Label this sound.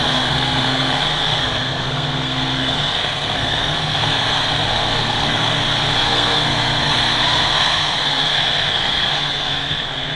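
dirt bike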